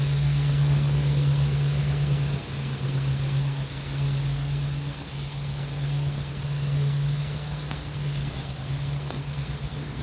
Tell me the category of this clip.
Soundscapes > Nature